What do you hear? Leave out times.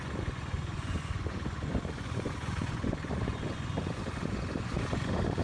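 KTM Duke 390's single-cylinder engine running as the motorcycle rides along slowly, with wind buffeting the microphone.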